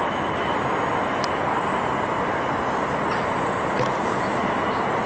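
Steady whirring hum of a distant multirotor drone's motors and propellers in flight, with a couple of faint ticks.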